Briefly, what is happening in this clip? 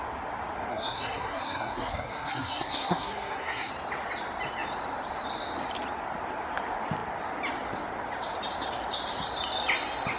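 Small songbirds chirping and twittering in short repeated phrases over a steady rush of river water.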